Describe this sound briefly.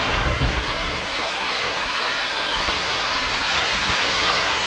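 Airbus A350's Rolls-Royce Trent XWB jet engines heard across the airfield as a steady broad rush.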